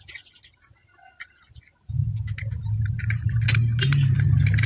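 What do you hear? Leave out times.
Hard plastic toy parts clicking and knocking as they are handled and fitted together, with birds chirping in the background.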